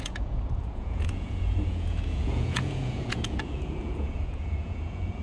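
Sharp clicks and taps of a house sparrow pecking at seed and shifting its feet on a clear plastic window feeder. Behind them is a low, steady rumble of traffic, with a passing car swelling and fading in the middle.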